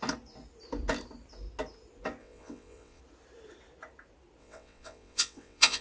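Light, irregular metallic clicks and taps from a socket on a long extension bar working bolts into a Briggs & Stratton mower engine's shroud, with the two sharpest clicks near the end.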